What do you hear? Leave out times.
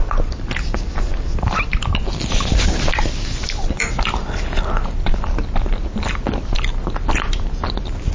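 Close-miked chewing of soft pan-fried dumplings filled with potato and mushroom by two people: wet mouth clicks and smacks throughout.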